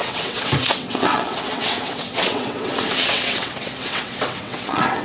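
Rustling and scraping of an icing bag being refilled with soap batter, in irregular soft strokes with a few light clicks.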